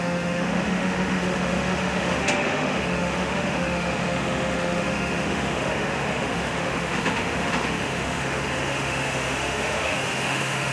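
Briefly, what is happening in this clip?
Tata Hitachi hydraulic excavator's diesel engine running steadily while it digs and swings, with a few short knocks now and then.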